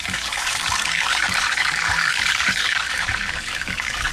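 Chicken wings deep-frying in hot cooking oil, about 350°F, in a cast iron skillet: a dense, steady sizzle and crackle of spattering oil that grows louder about a second in.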